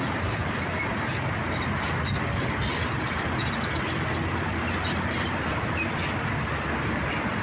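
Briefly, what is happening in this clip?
Steady outdoor background noise, an unbroken rumble and hiss with no clear single event; the dog's yawn does not stand out from it.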